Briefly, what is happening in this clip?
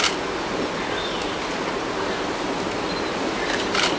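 Steady outdoor background hiss, broken by four brief sharp sounds.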